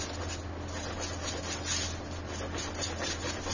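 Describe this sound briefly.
Knife scraping and trimming the crisp outer crust of a baked sponge cake.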